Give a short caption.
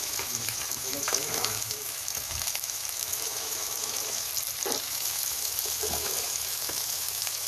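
Egg-battered pollack fillets sizzling in hot oil on a griddle, a steady hiss, with scattered clicks and scrapes of a plastic spatula moving them.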